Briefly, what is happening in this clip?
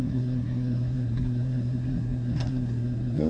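2012 Suzuki GSR750's inline-four running through a Scorpion Red Devil aftermarket silencer.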